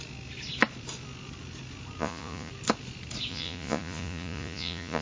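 Cleaver chopping red chillies on a thick round wooden chopping board: sharp, separate knocks of the blade on the wood, about one a second. Birds chirp faintly in the background.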